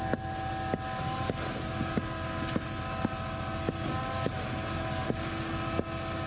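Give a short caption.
Concrete boom pump truck's diesel engine running steadily, a constant drone with several held tones.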